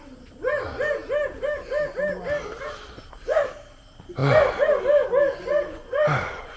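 A dog barking in fast runs of short, high yaps, about five a second, two runs with a short pause between them.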